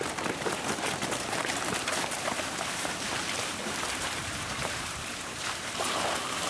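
Busy scuffing and clatter of several people running on pavement and scrambling up a wooden ladder tower, a steady jumble of many small clicks and rustles.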